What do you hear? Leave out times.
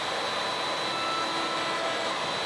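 Router running steadily in a router table with a roundover bit, rounding over the edge of a thin strip of cherry loose-tenon stock: a constant high whine over a steady rush of motor noise.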